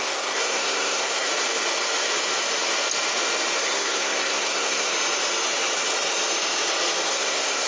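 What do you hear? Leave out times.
Bavelloni CR 1111 straight-line glass edging machine running: a steady, even rush from its spindle motors, with two faint clicks.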